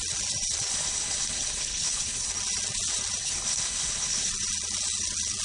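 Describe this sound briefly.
Steady low electrical hum with a constant hiss, the background noise of a sewer inspection camera's recording unit, with no distinct events.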